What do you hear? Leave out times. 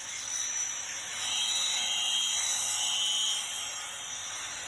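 KD 305 portable miter saw for aluminium, its motor running and its blade cutting aluminium profile.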